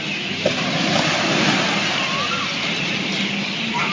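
Outdoor ambience: a steady rushing wash like surf, with faint distant voices and a short rising-and-falling call about two and a half seconds in.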